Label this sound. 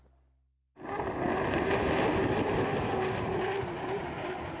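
hydroplane engine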